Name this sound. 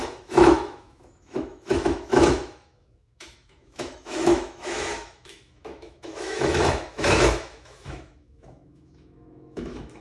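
cordless drill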